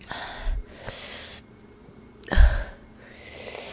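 A woman breathing hard through her mouth against the burn of very spicy fire noodles: two rounds of a breathy puff followed by a longer, higher hissing breath. The second puff, about two and a half seconds in, is the loudest and pops on the microphone.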